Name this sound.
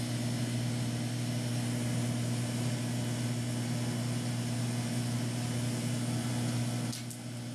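gas burner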